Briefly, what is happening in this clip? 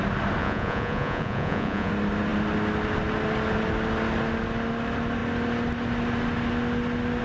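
2002 BMW E46 M3's S54 straight-six, fitted with Fabspeed headers, high-flow cats and a Dinan muffler, heard from inside the cabin on track. The engine note climbs slowly under power.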